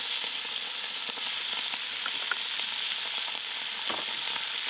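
Pieces of pork heart searing in hot clarified butter in a Dutch oven: a steady sizzle with scattered small crackles. The sound is the sign that the pot is hot enough to sear.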